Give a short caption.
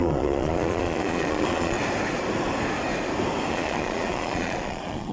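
Passenger train passing over a level crossing.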